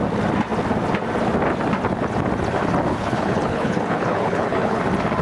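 Mi-17 twin-turbine helicopter hovering low and close, its rotor and engine noise steady and loud, with rotor downwash buffeting the microphone.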